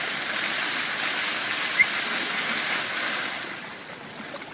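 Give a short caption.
Park fountain jets splashing into a shallow pool.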